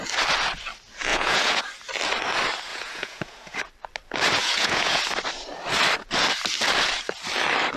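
Skis sliding and crunching through cold, dry snow in a steady stride, about one stroke a second. A couple of sharp clicks cut in, the sharpest near the end.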